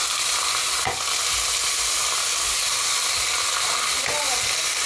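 Strips of pork belly sizzling steadily in a hot nonstick frying pan, with a few sharp clicks as tongs turn the pieces.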